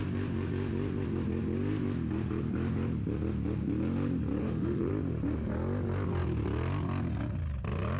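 Quad bike (ATV) engine revving hard as it climbs a steep dirt slope, its pitch rising and falling again and again under the throttle, with several quick blips near the end.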